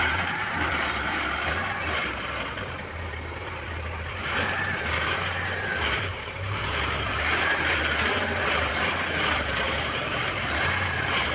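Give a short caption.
Mahindra Arjun Novo 605 DI tractor's diesel engine running steadily under load as the tractor tries to pull its trolley out of deep mud with its wheels slipping.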